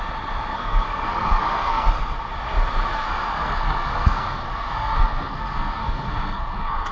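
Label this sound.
wind noise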